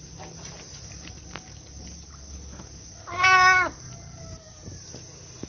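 A cat meows once, loud and about half a second long, a little past halfway, with a fainter falling tail after it. Around it are small scattered clicks of the cat chewing fried fish bones, over a steady high insect shrill.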